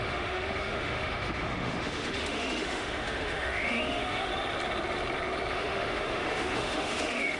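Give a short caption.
Onboard sound of a Traxxas RC truck driving over gravel: the motor's whine rises and falls with the throttle over a steady crunch and rattle from the tyres and chassis.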